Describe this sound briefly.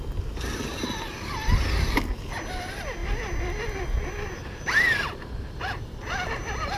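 Axial RR10 Bomber RC rock crawler with a Tekin brushless motor, its motor and gear drivetrain whining in short bursts as it climbs over logs. Irregular clicks and knocks of the tires and chassis on the wood run through it.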